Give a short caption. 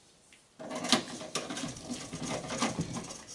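Intermittent handling noise from an open steel computer case as the PCI card retention bracket is put back.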